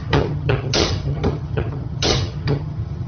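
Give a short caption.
Shift lever and steel linkage rod on a riding-mower chassis clicking and clunking as they are worked back and forth by hand, several sharp knocks at irregular intervals. The front lever shifts, but slop in the linkage keeps it from moving the rear one enough.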